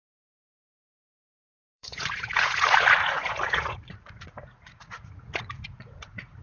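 About two seconds in, a large aluminium pot of water at a rolling boil starts up with a loud, dense bubbling. After a further two seconds it drops to quieter bubbling with sharp pops and splashes as pieces of raw rib meat are lowered in by hand.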